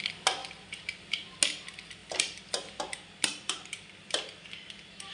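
Metal bowl and utensils knocking and scraping against a metal cooking pot as boiled rice is tipped in over a chicken layer: a string of irregular sharp clinks and knocks, the loudest about a half and one and a half seconds in.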